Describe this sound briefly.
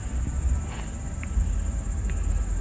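Crickets chirping in a steady high-pitched chorus over a faint low rumble.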